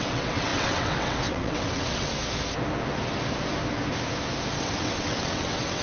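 Coolant spraying inside a CNC milling machine's enclosure: a steady, loud, even hiss with a faint low hum under it.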